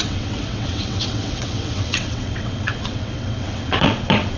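Light taps and small rustles of cardstock being pressed and handled on a cutting mat, with two sharper knocks close together about four seconds in.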